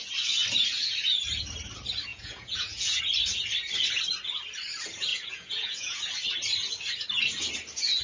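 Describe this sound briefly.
A flock of caged budgerigars chattering: a dense, unbroken mass of high chirps and warbles.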